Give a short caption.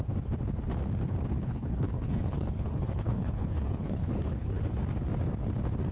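Steady rush of wind and road noise from a moving car, with wind buffeting the microphone and a heavy low rumble.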